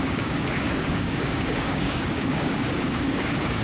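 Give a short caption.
A PKP class ET22 electric freight locomotive and its train of loaded open wagons approach and pass at close range.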